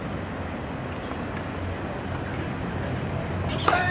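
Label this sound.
ambience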